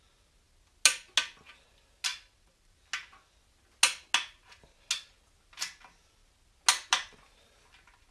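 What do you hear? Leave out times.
A torque wrench and socket on cast-iron main bearing cap bolts making sharp metallic clicks and clinks, irregular and often in pairs, as each bolt's torque is rechecked.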